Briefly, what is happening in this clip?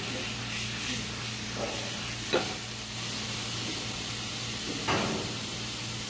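Kidney beans with chopped onion, leek and cabbage sizzling in a hot frying pan on a gas burner, a wooden spatula stirring and now and then scraping and knocking against the pan. A steady low hum runs underneath.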